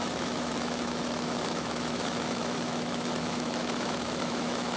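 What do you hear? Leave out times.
Cessna 152's four-cylinder Lycoming engine and propeller running steadily in flight, heard inside the small cabin with a hiss of airflow.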